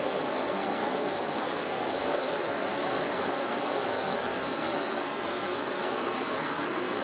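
Steady rushing noise with a sustained high-pitched whine held throughout, unchanging.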